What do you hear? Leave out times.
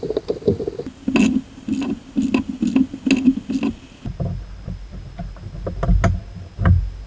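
Irregular knocks, clicks and rubbing of plastic and metal parts being handled and fitted, as a car radiator and its plastic fan shroud are worked back into the engine bay.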